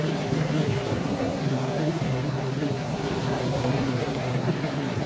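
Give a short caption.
A steady low motor hum over a noisy background, holding level throughout.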